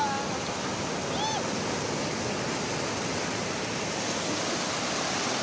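Ocean surf breaking and washing up the shore: a steady rush of waves.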